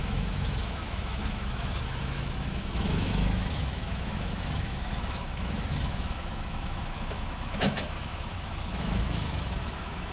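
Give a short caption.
Auto-rickshaw engine running as it crawls along close beside a truck, heard from inside the open cabin.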